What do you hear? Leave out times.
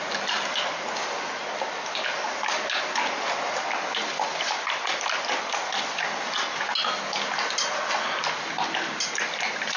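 Tefal steam iron being pushed back and forth over fabric on an ironing board.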